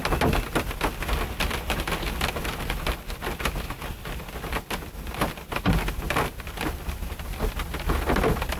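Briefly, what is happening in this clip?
Rain falling on a car, heard from inside the cabin through a phone on the dashboard: a steady hiss of rain with scattered drop ticks and a few louder single drop impacts.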